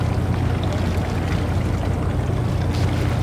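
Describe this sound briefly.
Hyuga-class helicopter destroyer underway, giving a steady low drone over a continuous rush of water.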